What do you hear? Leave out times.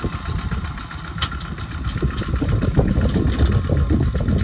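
Single-cylinder diesel engine of a two-wheel walk-behind tractor running steadily under load as it plows wet soil with cage wheels.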